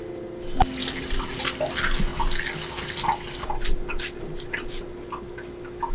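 Tap water running onto hijiki seaweed in a plastic colander in a stainless steel sink, starting about half a second in and stopping about three seconds later. Then scattered drips and splashes as the colander is shaken to drain.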